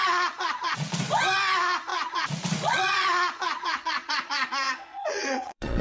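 A recorded laugh played three times over, each burst alike and about a second and a half long, with smaller repeats after; it cuts off sharply about five and a half seconds in.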